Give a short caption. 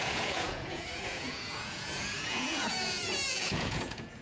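Door hinges squealing in a wavering, high-pitched creak as the shop's front door swings open.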